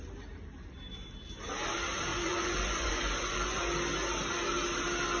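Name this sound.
hair dryer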